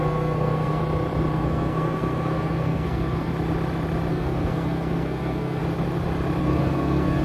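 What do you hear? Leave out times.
A vehicle's engine running steadily at a low, even speed, its note drifting slightly in pitch, over a constant background rush.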